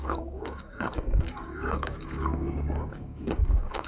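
Close-miked biting and chewing of broken clay pot pieces: a run of sharp, separate crunches and cracks, the loudest near the end.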